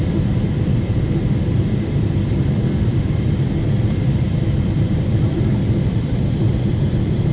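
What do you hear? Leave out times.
Steady cabin noise of a Boeing 777-300 airliner on approach, heard inside the cabin beside the engine: a loud, low jet-engine and airflow roar with faint steady whining tones above it.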